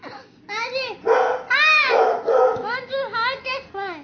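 A young child's shrieking, squealing laughter: three or four drawn-out, high-pitched cries, each rising and falling in pitch, with short breaks between them.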